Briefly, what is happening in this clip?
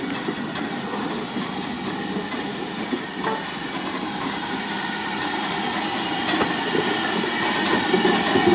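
LMS Ivatt Class 2MT 2-6-2 tank engine 41241 pulling away from a stand.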